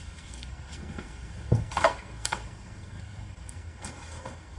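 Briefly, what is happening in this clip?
Ceramic flowerpots knocked and set down on a granite countertop while it is wiped with a cloth.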